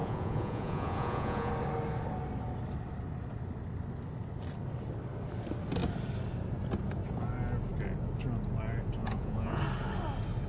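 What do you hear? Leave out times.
Steady low rumble heard from inside a car stopped at the roadside, with highway traffic going by.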